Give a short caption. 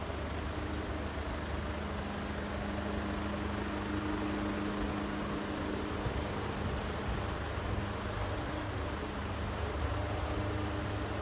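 Mercedes Actros 2545 tractor unit's 450 bhp turbocharged diesel engine idling with a steady, even low hum.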